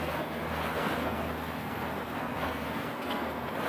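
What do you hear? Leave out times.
Storm wind buffeting the microphone, with rain and a tarpaulin canopy flapping hard in the gusts. A low engine hum.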